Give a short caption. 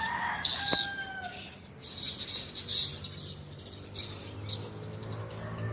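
Swiftlets twittering: rapid high chirps in quick clusters.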